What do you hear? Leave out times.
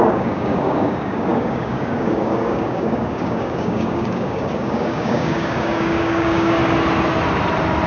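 Motorcade vehicles moving at low speed: motorcycle and car engines with tyre and road noise.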